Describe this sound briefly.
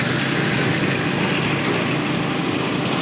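Road traffic passing close by, cars and motorcycles one after another, the noise swelling and fading with each pass over a steady low engine hum.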